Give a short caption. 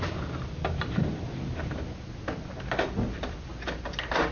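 Plastic clicks and knocks as the front-panel display assembly of an HP Designjet plotter is handled and fitted into its housing.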